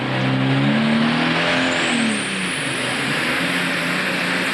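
Alcohol-burning super stock pulling tractor's engine revving up under load as it hauls the sled, dipping briefly about one and a half seconds in and then running steady at high revs. A high whine climbs over the last few seconds.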